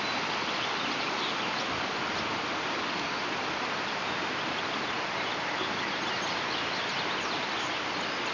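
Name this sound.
floodwater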